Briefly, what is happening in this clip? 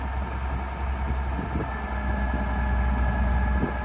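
The 5.9-litre six-cylinder diesel engine of a 1992 International 4700 truck running steadily.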